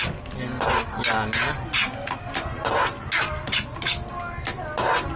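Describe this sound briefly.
Stainless-steel spatula scraping and clinking against a wok as pasta in cream sauce is stirred.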